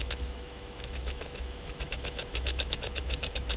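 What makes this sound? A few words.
animal call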